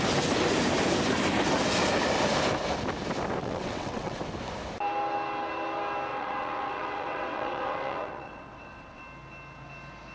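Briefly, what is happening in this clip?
Freight cars rolling past close by, wheels running over the rails.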